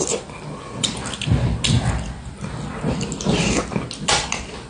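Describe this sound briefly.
Close-up eating sounds: biting into and chewing a piece of pork, with irregular sharp mouth smacks and clicks.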